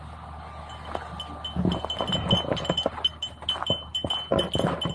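Footsteps crunching on a gravel trail, starting about two seconds in, with a dog's metal collar tags jingling in time with the walking.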